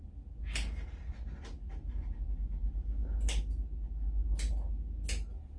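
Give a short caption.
Grooming scissors snipping the fur on a dog's paw.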